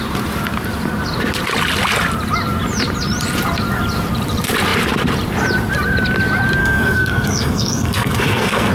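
Balls of groundbait splashing into the water three times, a few seconds apart. Short, falling high bird calls sound now and then, and a thin steady whistle is held for about two seconds past the middle.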